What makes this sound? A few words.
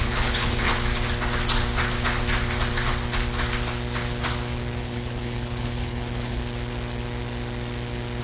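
applause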